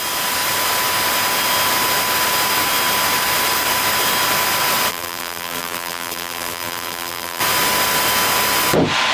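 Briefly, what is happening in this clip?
Steady hiss of a light single-engine airplane's cabin noise on final approach.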